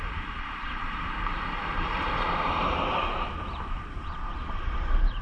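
Wind buffeting the microphone as a steady low rumble, with a rush of noise that swells and fades about halfway through.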